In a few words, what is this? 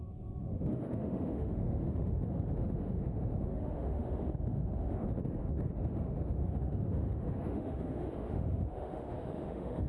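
wind noise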